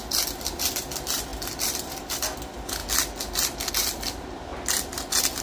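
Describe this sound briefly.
Hand-twisted sea salt grinder grinding coarse salt in several short runs of gritty, rapid clicking.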